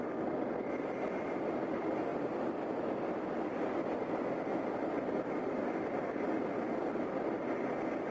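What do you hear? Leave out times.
Steady rush of air past a Highlander light plane gliding with its engine off and propeller stopped: a dead-stick glide, with no engine sound.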